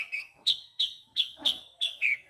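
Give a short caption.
Bulbul (Thai นกปרอดหัวตาขาว) singing in a cage: repeated bubbling phrases of quick notes, each dropping from a higher note to a lower one.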